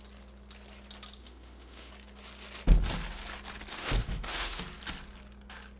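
Thin clear plastic bag crinkling and rustling as hands handle it, loudest from about three to five seconds in, with a couple of dull thumps as it knocks against the counter and the phone.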